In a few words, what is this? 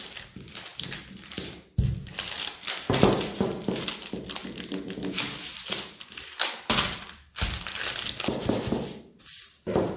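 rolling pin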